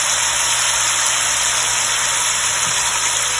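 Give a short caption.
Beef chuck roast with onion and garlic sizzling in a hot enameled cast-iron Dutch oven: a steady hiss.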